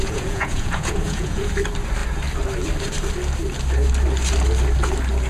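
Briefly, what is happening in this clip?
A litter of young puppies eating weaning food from a shared dish: a continuous overlapping chorus of small grunts and whines from several pups at once, with wet lapping and smacking clicks.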